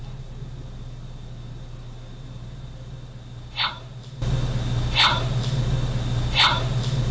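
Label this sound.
call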